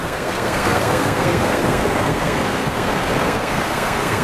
Content warning
I recorded this sound while walking to the firth of forth in Scotland near the town of Kirkcaldy. In the distance you can hear dogs barking.
seaside, waves, shore, beach, water, sea, coast, wave